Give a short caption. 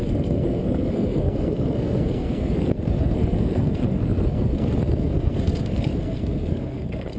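Wind rushing over a helmet camera's microphone and a downhill mountain bike rattling over grass at speed.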